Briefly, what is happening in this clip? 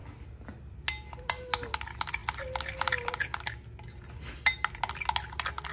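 Metal spoon stirring a thick yogurt marinade in a glass bowl, scraping and clinking rapidly against the glass.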